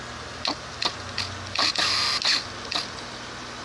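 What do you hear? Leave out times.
Camera lens autofocus motor clicking sharply and irregularly.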